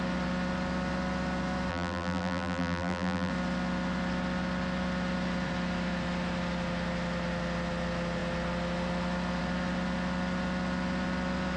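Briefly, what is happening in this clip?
Tandem paramotor trike's engine and pusher propeller running steadily in flight, its pitch drifting slightly up and down.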